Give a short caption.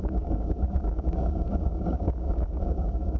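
Bicycle rolling along a trail: a steady low rumble of tyres and frame, with faint scattered clicks.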